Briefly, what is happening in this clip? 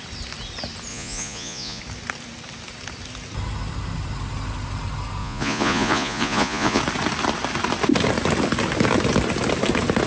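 Rain in several cut-together clips.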